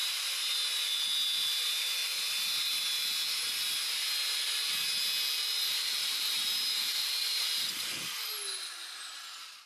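Angle grinder with a thin cutting disc running and cutting through a stainless steel rod, with a steady high whine and grinding hiss. Near the end it is switched off and its whine falls in pitch as the disc spins down.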